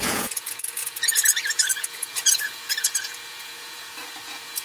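Spoon scraping and clicking against a bowl as flour is stirred into a soft dough, in a quick run of short scrapes that stops about three seconds in, followed by quieter handling of the dough.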